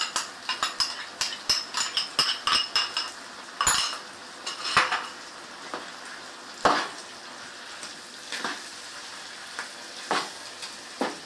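A spoon stirring a sizzling pan of chopped goat offal, tomatoes and spices with the yogurt just added. Rapid clicks against the pan, about four a second, come for the first few seconds, then occasional single knocks over a steady frying sizzle.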